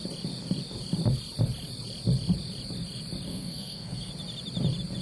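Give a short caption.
Night insects calling steadily in several layers.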